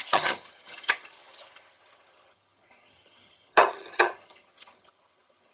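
A few sharp knocks and clatters in the first second, then two loud knocks about half a second apart around four seconds in.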